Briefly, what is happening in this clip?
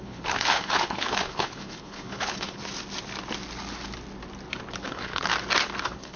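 Disposable plastic gloves and a plastic bag crinkling in irregular bursts as meat is handled and bagged, over a steady low hum.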